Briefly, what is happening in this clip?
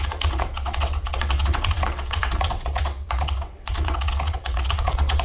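Typing on a computer keyboard: a fast run of key clicks.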